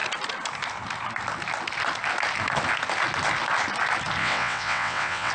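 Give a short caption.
Light applause from a small crowd of graduates.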